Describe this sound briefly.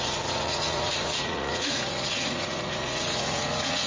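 Backpack brush cutter engine running at high revs while its cutting head slashes through cogon grass and brush, with frequent crackling as stems are hit.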